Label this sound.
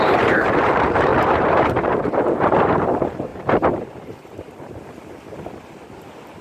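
wind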